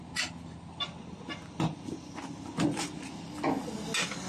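Steel tyre levers clinking and scraping against a small motorbike wheel's rim as the tyre is levered over it, with about five sharp irregular metal knocks.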